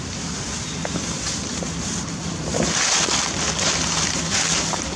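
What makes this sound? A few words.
dry leaves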